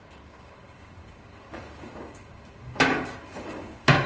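Sharp clanks of hard objects being handled: one about three seconds in and two in quick succession near the end, with only faint background before them.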